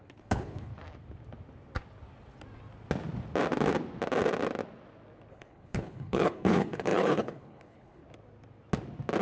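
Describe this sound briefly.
Aerial firework shells from a St. Mary Fireworks display bursting overhead: a series of loud bangs, some single sharp reports and others coming in quick clusters of two or three, each with a short echoing rumble.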